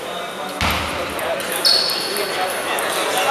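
Table tennis ball knocks in a large hall: a light click near the start and a sharper, louder knock about half a second in. A brief high squeak follows about a second later, over background voices.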